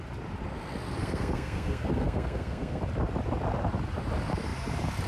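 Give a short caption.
Road traffic: cars driving past one after another, each swelling and fading, with wind buffeting the microphone.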